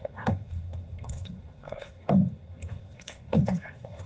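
Steel spoon stirring thin ghevar batter in a plastic bowl: irregular clicks and scrapes of the spoon against the bowl, with wet squishing of the batter.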